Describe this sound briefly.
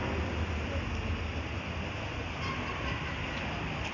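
Street traffic noise: cars passing by, the sound swelling and fading several times over a steady low hum.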